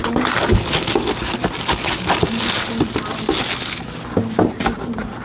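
A cardboard trading-card box being handled and opened on a tabletop: irregular light taps and knocks, with papery rustling and scraping that is busiest in the first three seconds.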